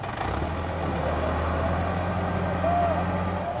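Massey Ferguson 385 tractor's four-cylinder diesel engine running hard at steady high revs under heavy load as it strains to pull an overloaded sugarcane trolley. The engine note swells about half a second in, holds level, and falls away just before the end.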